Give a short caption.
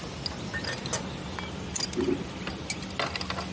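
Light, scattered clicks and ticks of a mechanic's hand tools on metal at a car wheel during a tyre patch.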